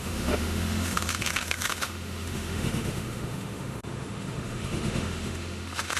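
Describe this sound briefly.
A car's engine running slowly under clusters of crackling and snapping as its tyre rolls over and crushes vegetables laid on concrete.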